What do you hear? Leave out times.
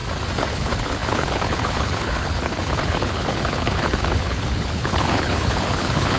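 Heavy rain pouring onto a lake's surface and the bankside foliage, a dense steady hiss.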